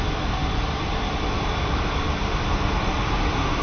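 Steady drone and rushing noise of boiler-room plant running, with heating boilers and pumps in operation, its energy mostly in the low range, and a few faint steady hum tones over it.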